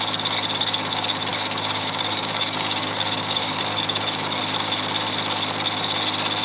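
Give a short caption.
Jet JMD-18 round-column mill-drill cutting a full-depth half-inch keyway in annealed 4140 steel with a carbide end mill: a steady spindle hum with the whine of the cut.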